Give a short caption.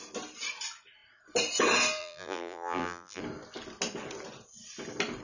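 Steel ladle stirring buttermilk curry in a metal kadhai, scraping and clinking against the pan.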